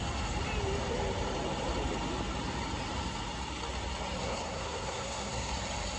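Steady hum and hiss of idling engines, with no distinct events.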